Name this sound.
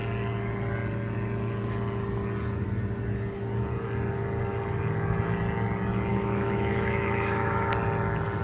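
powered parachute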